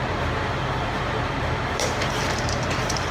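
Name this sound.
room tone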